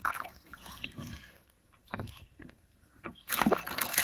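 Small knocks and handling noises in a small boat, then about a second of louder swishing near the end.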